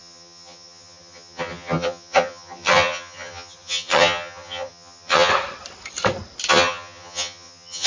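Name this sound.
chopping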